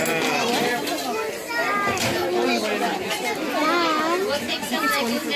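Children's chatter: several young voices talking over one another, with a laugh at the start.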